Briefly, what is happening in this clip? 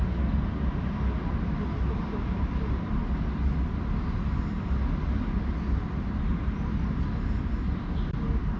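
Steady low rumble of distant city road traffic, with no distinct events standing out.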